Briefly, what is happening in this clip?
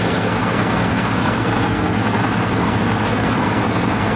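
Diesel engine of a wooden abra water taxi running steadily under way, a constant low drone.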